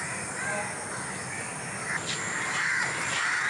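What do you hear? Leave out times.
Crows cawing again and again.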